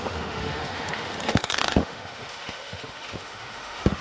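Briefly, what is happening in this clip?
Bagless upright vacuum cleaner running while it sucks up confetti and small debris, with irregular crackling and rattling as the bits are drawn in. The noise swells and drops in uneven bursts as the vacuum is pushed over the pieces.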